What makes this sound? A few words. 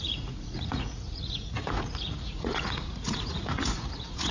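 footsteps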